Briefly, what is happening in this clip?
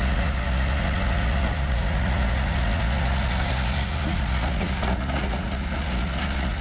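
Skid-steer loader's engine running steadily as the machine works.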